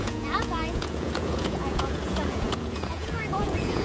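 Small wheeled suitcase rolling over wooden deck boards, its wheels clicking irregularly at the joints, over steady outdoor noise with voices in the background.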